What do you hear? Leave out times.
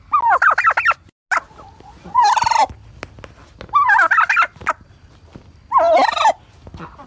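Quail calling.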